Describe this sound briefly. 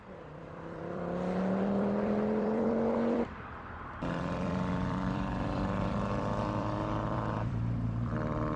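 Performance car engines accelerating hard, the pitch climbing through the revs in several short, abruptly cut bursts.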